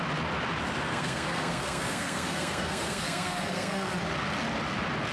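Several motocross bikes' engines running and revving together as they race around the track, making a steady, loud wash of engine noise.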